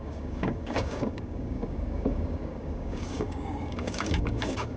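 Clicks and clunks from the foot-operated parking brake pedal being pushed down and set, over a low steady hum.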